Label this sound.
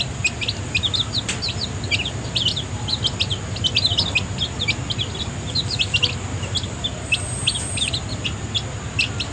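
chicks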